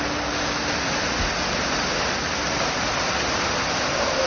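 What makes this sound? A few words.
traffic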